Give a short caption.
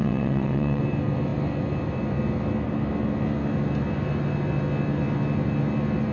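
Jet airliner's engines and airflow heard from inside the cabin during the climb after take-off.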